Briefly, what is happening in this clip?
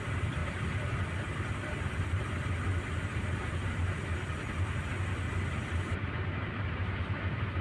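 Steady low rumble of vehicle engines idling close by, under an even hiss of outdoor noise.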